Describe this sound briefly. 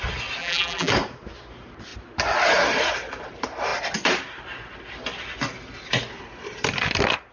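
Fingerboard clacking on a countertop as tricks are tried: a string of sharp clacks from the board popping and landing, with two short stretches of its wheels rolling in between.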